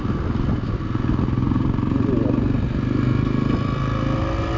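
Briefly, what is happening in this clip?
Off-road motorcycle engine running at low speed.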